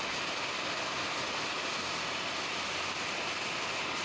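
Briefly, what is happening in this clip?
Natural hot spring water boiling up and splashing among stones: a steady spattering, rushing noise.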